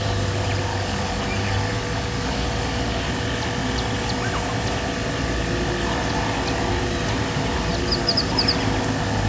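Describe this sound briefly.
Outdoor waterhole ambience.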